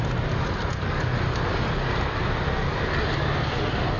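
Steady rumble of road traffic passing close by, with faint light ticks over it.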